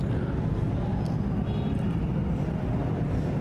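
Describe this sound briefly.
A steady, loud, low rumbling noise with no clear rhythm or pitch.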